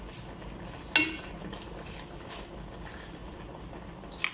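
Metal ladle clinking against a stainless steel cooking pot as it pushes pechay leaves down into the broth: several light clinks, the loudest about half a second in and again near the end.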